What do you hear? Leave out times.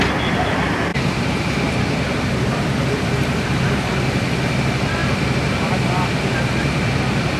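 Fire engines running, a steady low engine drone, with faint indistinct voices.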